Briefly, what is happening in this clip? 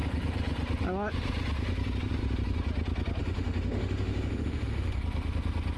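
Yamaha Super Ténéré's 1200 cc parallel-twin engine running at low road speed as the loaded bike rolls slowly along a dirt street, a steady low drone whose note shifts a little a few times.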